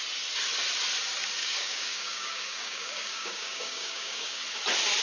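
Steady hiss of model trains running on the layout, with a sharp click about five seconds in, after which it is louder.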